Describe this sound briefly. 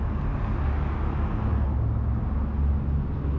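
City street traffic: cars driving past on the road beside the sidewalk, a steady engine and tyre rumble.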